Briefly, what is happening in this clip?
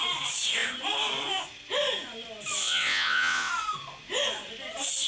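Infant fussing and crying out in short wordless bouts, each rising and falling in pitch.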